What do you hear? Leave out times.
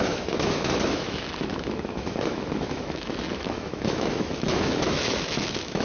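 Many fireworks and firecrackers going off at once: a dense, unbroken barrage of bangs and crackling pops with no pause.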